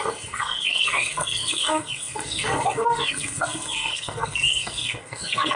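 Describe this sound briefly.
Chickens and ducks feeding together, with frequent clucking and short calls.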